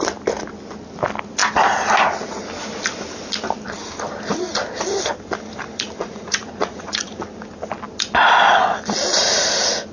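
A mouthful of kimchi being chewed and crunched, with wet mouth clicks scattered throughout. A louder, longer stretch of chewing noise comes about eight seconds in.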